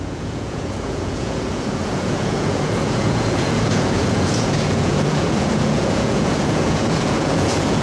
Cervecería Quilmes - Caminata por la Fábrica 2
Caminando por la fábrica de cerveza Quilmes (2).
19 October 2020, ~15:00